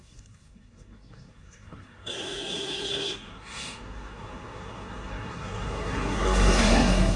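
A vehicle horn honks once, a steady tone lasting about a second, heard from inside a moving car. Over the last few seconds the car's engine and road noise swells to a low rumble.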